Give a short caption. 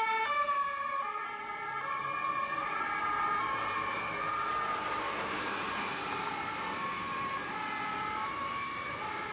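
Swiss police two-tone siren alternating evenly between two pitches.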